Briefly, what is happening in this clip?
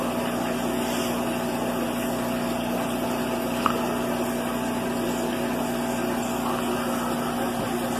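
Aquarium pump humming steadily, with one constant tone over a hiss.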